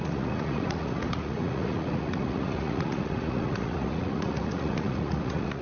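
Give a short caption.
Laptop keyboard keys clicking irregularly as someone types, over a loud steady rumbling background noise.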